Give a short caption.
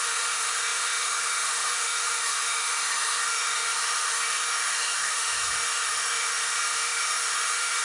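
Handheld electric rotary grinder running continuously at a steady whine, its bit grinding into the wood of a ficus trunk to round off and smooth a trunk-chop wound.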